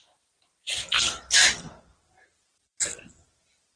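Close-miked mouth sounds of someone eating: a quick run of three wet smacks and chews about a second in, then a fainter one about three seconds in.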